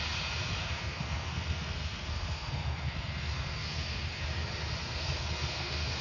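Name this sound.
aircraft engine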